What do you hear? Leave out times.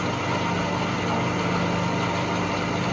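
Small metal lathe running steadily, its motor humming while the cutting tool faces a large metal disc.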